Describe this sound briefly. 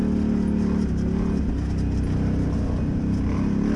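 Off-road vehicle engine running steadily under way, its pitch dipping and rising gently a few times with the throttle.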